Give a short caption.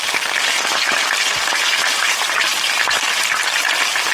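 Food frying in a hot pan, sizzling with many small pops.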